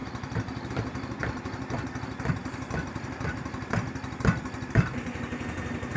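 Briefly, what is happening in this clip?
An engine runs steadily throughout.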